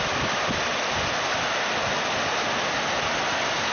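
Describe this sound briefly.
Muddy flash-flood water rushing steadily down a steep rocky gully after a downpour, with a few brief low gusts of wind on the microphone.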